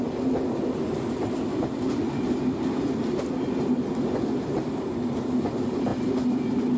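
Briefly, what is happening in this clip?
Steady rumble of an SNCF BB 22200 electric locomotive and its train of Corail passenger coaches passing close by on the track, wheels running on the rails.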